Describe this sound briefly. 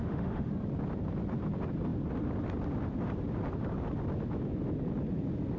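Steady, heavy wind buffeting on the microphone of a motorcycle on the move, with the bike's engine running underneath.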